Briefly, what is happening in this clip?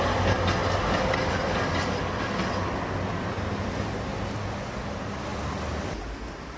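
Electric street tram passing close by: a steady rumble of steel wheels on street rails with a whining tone and a few clicks as the wheels cross rail joints.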